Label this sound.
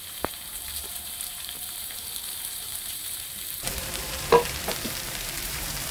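frying food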